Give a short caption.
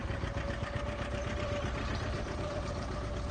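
1951 John Deere R's two-cylinder diesel engine running steadily as the tractor pulls a drag harrow across a field.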